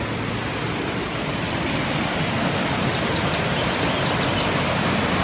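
Steady outdoor rushing noise that grows slightly louder, with a quick run of short high chirps a little past halfway.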